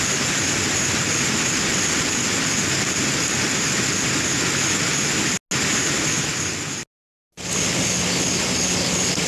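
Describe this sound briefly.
Steady night chorus of crickets and other insects, a high continuous trill over a low hiss, with a couple of single sharp pops from the campfire.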